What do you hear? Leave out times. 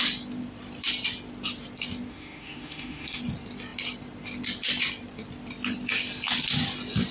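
Origami paper being folded and creased by hand on a wooden table: a string of short, crisp crackles and snaps of the paper.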